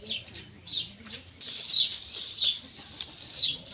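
A bird chirping over and over, with short high chirps roughly once a second, against the light clicks and rustle of dry sticks being handled.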